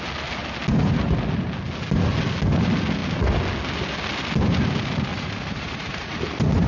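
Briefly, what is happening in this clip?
Aerial firework shells bursting overhead: about nine sharp booms at uneven spacing, each trailing off in a low rumble.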